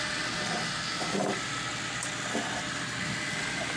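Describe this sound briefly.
Model trains running on a layout: a steady electric whir and hum.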